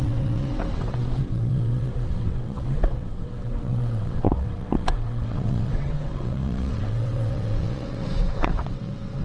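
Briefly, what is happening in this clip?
Jet ski engine running steadily at speed.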